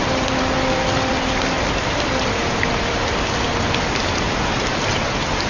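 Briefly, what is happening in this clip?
Gentle, steady rain falling on the river and the ground.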